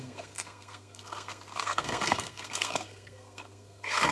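Paper and cardboard fast-food packaging crinkling as it is handled, in a bout of rustling about two seconds in and a louder, shorter one near the end.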